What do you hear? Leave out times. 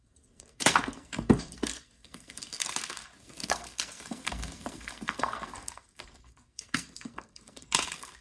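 Blocks of gym chalk being crushed.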